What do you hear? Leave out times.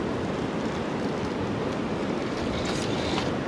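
Fast-flowing river rapids rushing steadily.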